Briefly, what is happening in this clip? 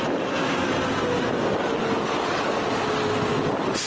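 Heavy truck's diesel engine running steadily.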